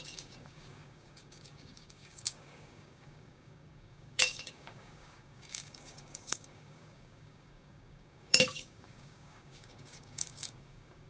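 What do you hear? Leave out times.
Pieces of sea glass dropped one at a time into a glass carafe of water, each landing with a clink that rings briefly against the glass.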